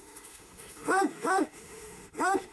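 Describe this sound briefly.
Large Kangal-type shepherd dog barking during rough play with another dog: seven short, loud barks, mostly in quick pairs.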